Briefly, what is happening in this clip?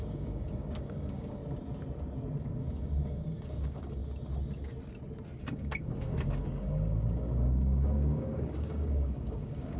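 Car engine and road noise heard from inside the cabin while driving through town, the engine note rising and swelling several times as the car picks up speed, with a few sharp clicks.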